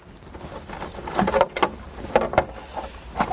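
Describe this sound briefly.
Hard plastic interior trim being worked loose and lifted off metal floor brackets: a string of irregular clicks, knocks and light scraping.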